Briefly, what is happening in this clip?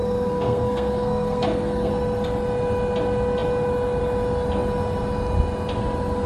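Genie GS-4069DC electric scissor lift raising its platform: the electric hydraulic pump motor runs with a steady whine.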